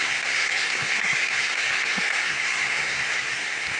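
Applause from many people clapping, steady and beginning to fade near the end.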